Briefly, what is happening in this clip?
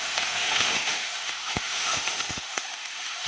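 Raw chicken pieces sizzling in hot mustard oil in an aluminium kadai: a steady frying hiss with a few sharp ticks.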